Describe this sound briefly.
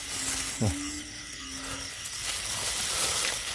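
Narrow-mouthed frogs ('ueng') calling.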